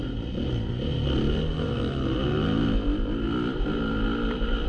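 Honda CRF450 motocross bike's four-stroke single-cylinder engine revving up and easing off as the throttle is worked, its pitch rising and falling repeatedly, with two sharp clicks near the end.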